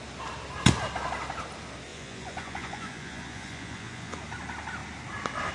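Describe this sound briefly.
Bird calls in a few short runs of quick notes.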